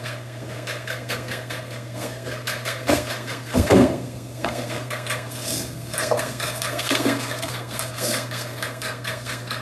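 Light knocks and rustles over a steady low hum, with one sharp thump about four seconds in and a few softer knocks after it.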